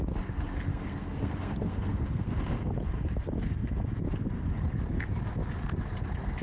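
Steady low rumble of wind buffeting the microphone outdoors, with a few faint clicks of shellfish shell being handled and pulled apart.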